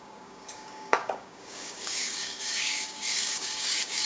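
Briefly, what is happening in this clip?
Hands rubbing flour along a wooden rolling pin.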